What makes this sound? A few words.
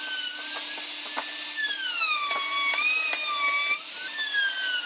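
power saw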